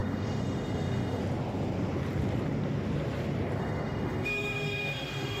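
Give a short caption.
KSA 8500 combine harvester with its Ashok Leyland diesel engine running, a loud, steady machine noise.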